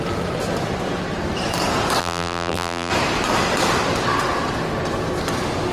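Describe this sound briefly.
Badminton racket strings striking a shuttlecock during a rally.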